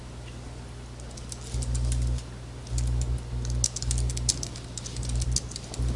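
Computer keyboard typing: quick, irregular runs of faint key clicks starting about one and a half seconds in, as a command is typed into a terminal. A low hum switches on and off underneath.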